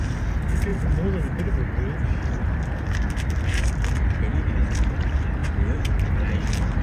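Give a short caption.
Steady low rumble of a distant jet airliner in flight.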